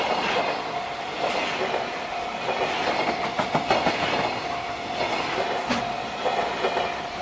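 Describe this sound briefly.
Loaded freight container flatcars rolling past at speed, their wheels clattering rhythmically over the rail joints, with a steady high tone running underneath.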